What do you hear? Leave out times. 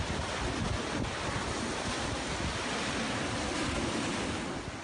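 Sea surf breaking and washing over a shore of chalk boulders and sand, swelling and easing several times, with wind buffeting the microphone in gusts.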